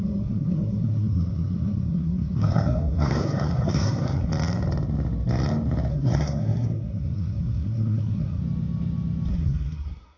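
Subaru EJ251 2.5-litre flat-four running at the tailpipe with an unsteady, wandering pitch and a few short rough bursts in the middle, then fading out near the end. The engine has ingested dirt and washed out a cylinder, leaving it with low compression.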